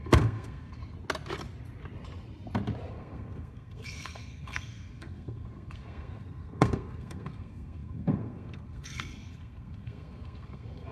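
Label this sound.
electric screwdriver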